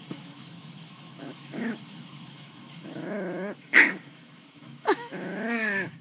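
West Highland white terrier puppy growling in play in several short bouts, with one short sharp bark, the loudest sound, about three and a half seconds in.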